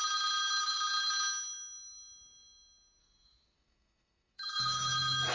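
Landline telephone ringing twice: a ring of about two seconds that fades away, a pause of a second and a half, then a second ring starting near the end.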